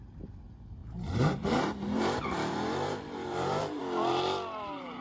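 2016 Dodge Challenger Hellcat's supercharged 6.2-litre V8 idling, then about a second in revving sharply up as the rear tyres break loose into a second-gear burnout. The engine pitch then rises and falls as the throttle is worked while the tyres spin.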